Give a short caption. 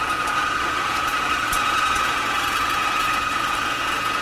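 Metal lathe taking a heavy roughing cut on a stainless steel bar with an indexable-insert tool: a steady, somewhat noisy mix of cutting whine and machine hum.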